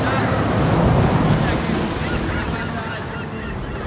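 Wind and sea noise buffeting an outdoor microphone over the low steady hum of the heavy crane's machinery lifting a load, with scattered faint high-pitched calls in the background.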